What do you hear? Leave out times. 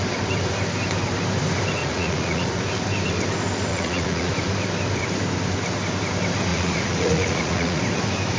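Outdoor ambience: a steady low hum under a long run of small, quick, high chirps.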